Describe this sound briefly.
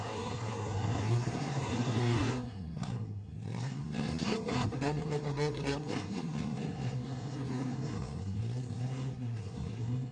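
Several demolition-derby compact cars' engines revving up and down together as they drive and ram, with sharp bangs of cars colliding here and there.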